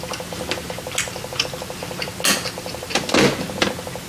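Sounds of someone eating a steak meal: a few small clicks, then two louder knocks about two and a half and three and a half seconds in.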